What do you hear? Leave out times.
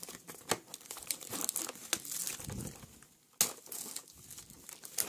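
Clear plastic shrink wrap being torn and crinkled off a cardboard collector box, with irregular crackling and a few sharper snaps.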